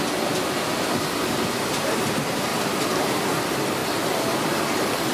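Steady, dense ambient noise of a busy indoor food hall, with no single sound standing out.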